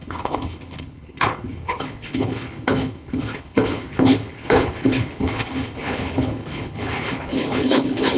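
Perforated steel spatula stirring spices roasting in oil in a metal kadhai, clinking against the pan about twice a second, then scraping more steadily near the end.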